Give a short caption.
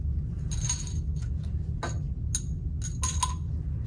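Small brass pieces dropped one at a time into a glass graduated cylinder, each landing with a sharp clink and a short glassy ring.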